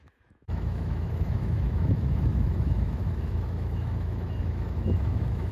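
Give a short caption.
Wheeled asphalt paver's diesel engine running steadily with a loud low rumble.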